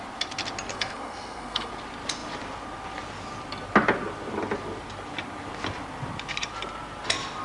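Light metallic clicks and taps of an open-ended spanner and small steel parts on the aluminium block of a Ford Cosworth V6 turbo engine, as expandable bars on the crankcase studs are tightened to spread the block. There is a louder clank about three and a half seconds in, over a faint steady hum.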